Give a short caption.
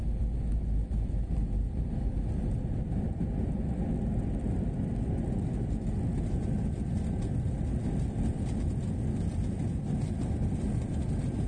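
Airbus A321 cabin noise during landing.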